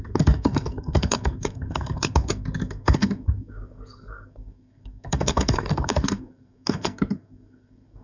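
Typing on a computer keyboard in quick runs of keystrokes. The typing stops for about a second and a half midway, then comes another run and a few last keys near the end.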